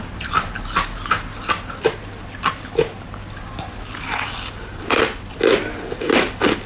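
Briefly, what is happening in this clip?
Crushed ice crunched and chewed in the mouth.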